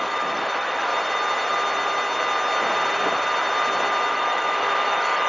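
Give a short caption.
Steady flight-deck noise of a Boeing 767-300ER in flight on approach: an even rush of airflow and air-conditioning with a faint steady whine.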